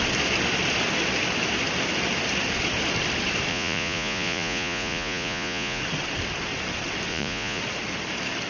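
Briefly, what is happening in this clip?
Heavy thunderstorm rain pouring steadily.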